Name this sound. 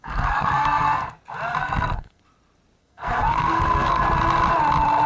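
RC truck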